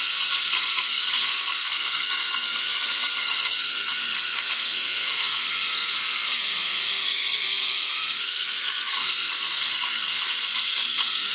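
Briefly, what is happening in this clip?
Homemade bandsaw built from a DeWalt circular saw, its universal motor fed about 140 V from a transformer to slow the blade.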